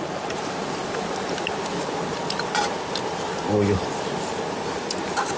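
Steady buzzing hiss of insects, with a few light clicks and a brief low voice about three and a half seconds in.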